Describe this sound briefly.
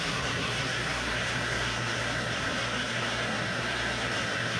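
John Deere 3038E compact tractor's three-cylinder diesel engine running steadily while the front loader works pallet forks under a load.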